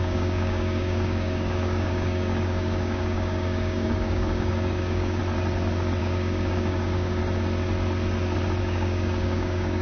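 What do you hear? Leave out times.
Steady electrical mains hum, a low drone with several fixed higher tones over a faint hiss, unchanging throughout.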